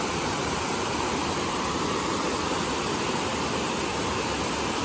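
Water pouring steadily over a low river weir, an even rushing noise.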